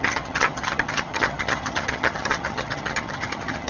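Many people clapping in an airliner cabin, dense hand claps over the steady low drone of the aircraft.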